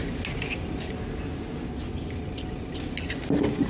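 Low room noise with a few light clicks near the start and a sharper double tap about three and a half seconds in: small hard nail-art tools and a palette being handled and set down.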